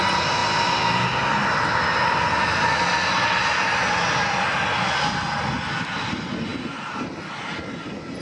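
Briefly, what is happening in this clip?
Airbus A319CJ's twin IAE V2500 turbofan engines at taxi power.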